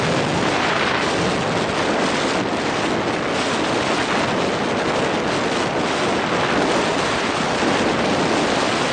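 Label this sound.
car road noise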